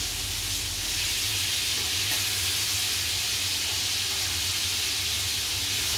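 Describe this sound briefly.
A steady hiss.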